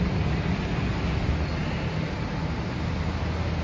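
A steady low hum with no distinct knocks or clicks.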